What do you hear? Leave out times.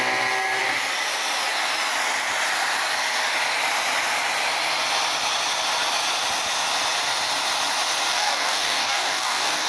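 Angle grinder running without a break, its disc cutting through the cast resin of a bust along a marked line. The whine shifts in pitch now and then.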